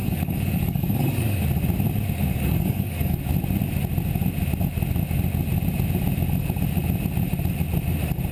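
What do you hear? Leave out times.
Formula Offroad car's engine idling steadily, heard from inside the open roll-cage cockpit with the car standing still.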